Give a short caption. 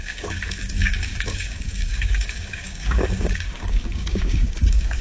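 Underwater sound picked up through a camera's waterproof housing during a spearfishing dive: a low rumble of moving water with scattered knocks and clicks.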